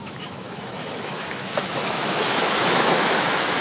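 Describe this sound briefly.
Small waves breaking and washing up on a sandy beach.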